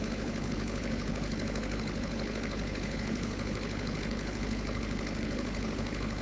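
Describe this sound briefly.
Four-cylinder diesel engine idling steadily with its rocker cover removed.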